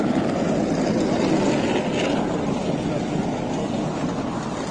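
Steady rumbling noise on a railway station platform, with suitcase wheels rolling over the paving.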